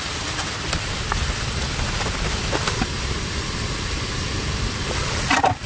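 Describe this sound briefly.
Shredded radish sizzling in a hot wok, a steady hiss, while it is stirred with a wooden spatula, with occasional light clicks.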